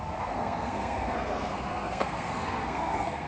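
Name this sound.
road traffic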